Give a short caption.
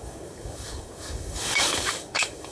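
A few light clicks and clinks from small hard objects being handled.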